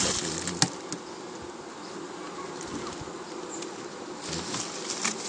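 Honeybee colony in an opened wooden hive buzzing in a steady hum. A sharp click comes about half a second in, and rustling handling noise from hands working among the frames and comb builds near the end.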